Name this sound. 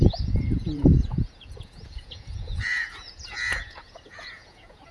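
chicken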